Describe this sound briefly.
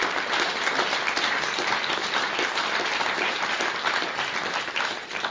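Audience applauding with many hands clapping at once, steady and loud.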